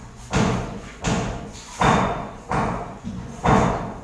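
Hand trowel scraping and spreading a sand-and-cement mortar bed on a concrete floor. There are about six strokes, one roughly every 0.7 s, each starting sharply and fading quickly.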